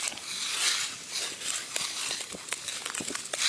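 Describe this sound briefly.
Hockey skate blades gliding and scraping on outdoor rink ice close to the microphone: a continuous crunchy hiss broken by stroke after stroke of blade scrapes.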